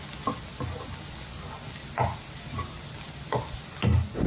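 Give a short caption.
Wooden spatula stirring a dry coconut and spring-onion stir-fry in a nonstick kadai, scraping through the mix with a few sharp knocks against the pan at uneven intervals.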